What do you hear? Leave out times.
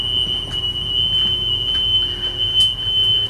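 School bus emergency exit alarm buzzer sounding one steady, unbroken high-pitched tone, the signal that an emergency exit is open.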